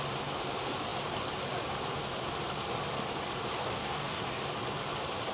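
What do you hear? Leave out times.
Small waterfall cascading over rocks into a pool: a steady, even rushing of water.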